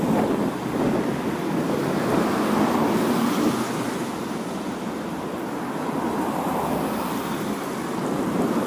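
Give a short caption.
Road traffic on a wide city street.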